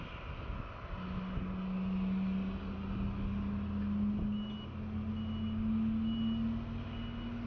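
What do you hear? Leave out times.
Apron machinery noise around a parked Boeing 767-300ER with a pushback tug hitched at the nose, just before pushback.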